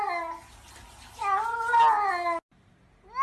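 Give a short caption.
A cat meowing.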